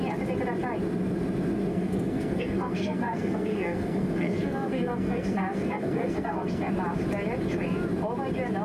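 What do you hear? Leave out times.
Inside the cabin of a taxiing Boeing 767-300.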